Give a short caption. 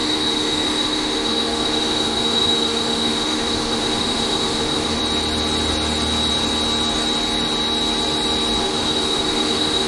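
Electric pressure washer running steadily, its motor and pump giving an even whine with a high tone over the hiss of the water jet.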